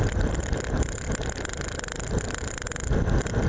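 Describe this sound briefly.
Seatpost-mounted action camera rattling hard on its strap as a road bike speeds downhill over rough, cracked asphalt, with a steady rush of wind and tyre noise underneath.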